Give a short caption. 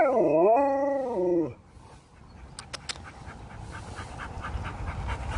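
A northern-breed dog gives a loud bark-like yelp.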